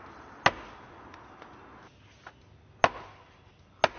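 Axe striking a cedar round on a chopping block: three sharp chops, the first about half a second in and the other two a second apart near the end. The blade is biting at a knot, where the wood is tough to split.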